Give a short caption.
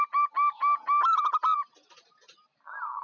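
Zebra dove (perkutut) cooing.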